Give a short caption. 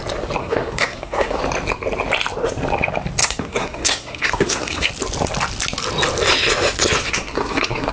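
Close-miked chewing of spicy Buldak carbonara instant ramen noodles: steady wet mouth clicks and smacking.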